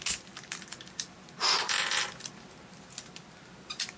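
Hard plastic clicks and scraping from the pieces of a Lingyun speedcube fitted with torpedo inserts, as a stubborn edge piece is pushed and pried into place. There is a sharp snap about a quarter second in, a longer scraping rattle around the middle, and another click near the end.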